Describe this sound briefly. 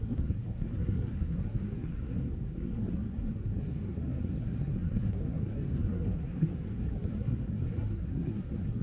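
Steady low rumble of wind on the microphone mixed with water rushing past the hull of a sailing yacht under sail, with a couple of small clicks.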